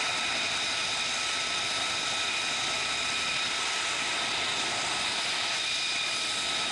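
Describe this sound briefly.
Jet engine running steadily: a continuous rush with a constant high whine held at one pitch.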